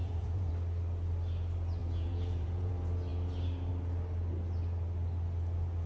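A steady low hum runs throughout, with small birds chirping again and again over it. A faint drawn-out pitched sound is heard for about two seconds in the middle.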